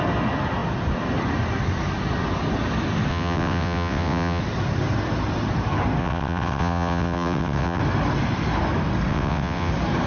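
Airbus A319-132 airliner passing overhead, its IAE V2500 jet engines giving a steady, pitchless rumble that cuts off abruptly near the end.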